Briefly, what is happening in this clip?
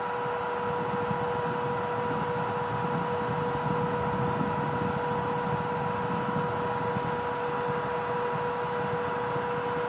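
CNC PCB milling machine's spindle running with a steady high whine as its engraving bit mills isolation traces in a copper-clad board, at a fast 4000 mm/min feed.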